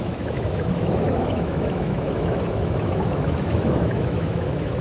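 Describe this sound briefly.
Water rushing and gurgling along a kayak's hull as it moves along the creek.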